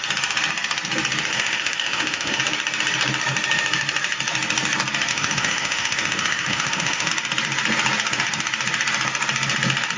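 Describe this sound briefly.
Battery-powered Botoy ForceBot toy robots running, their motor-driven plastic gearboxes making a steady mechanical gear chatter.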